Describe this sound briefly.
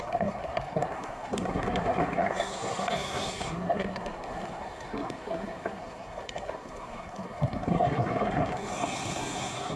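Scuba diver breathing through a regulator underwater.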